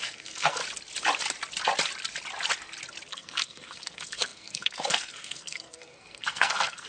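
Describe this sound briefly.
Hands scooping wet mud and water out of a dug hole: irregular splashing and sloshing scoops.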